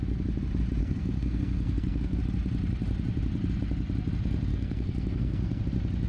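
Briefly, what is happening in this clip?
Motorcycle engine running steadily at low revs close to the microphone, with an even low beat and no revving.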